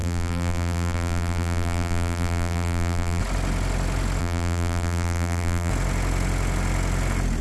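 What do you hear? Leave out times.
Case SR160 skid steer loader's diesel engine running while the machine moves.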